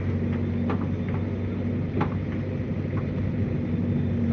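Diesel engine of a JCB backhoe loader running steadily while the bucket works mud, with a few short sharp knocks, the loudest near the end.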